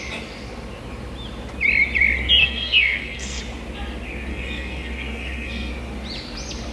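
Birds chirping in the background: many short, high, repeated chirps, busiest from about one and a half to three and a half seconds in, over a low steady hum.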